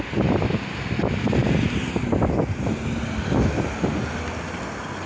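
Iron ore pellet freight wagons rolling away down the track, their wheels knocking irregularly over the rails as the sound fades. Wind buffets the microphone.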